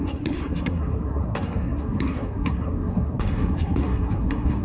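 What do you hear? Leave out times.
A ball being hit against a wall over and over in a steady rally.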